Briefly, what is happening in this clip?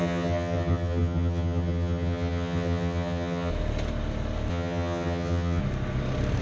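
A side-by-side UTV's engine runs steadily as it is driven along a dirt track.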